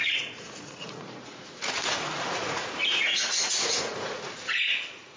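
Budgerigars in an aviary making short, harsh chirping calls, four in all, with a flurry of fluttering wings in the middle. Two sharp clicks come near the end.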